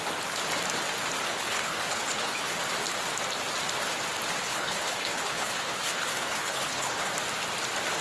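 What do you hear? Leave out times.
Steady rain falling onto wet ground and puddles: an even hiss of splashing drops with scattered sharper drop ticks.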